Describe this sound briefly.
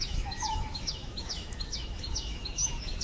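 Birds calling outdoors.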